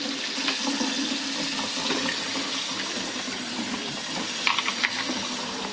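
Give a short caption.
Water running from a tap into a kitchen sink.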